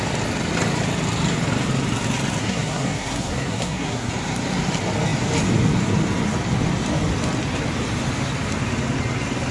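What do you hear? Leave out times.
A motor running steadily with a low hum.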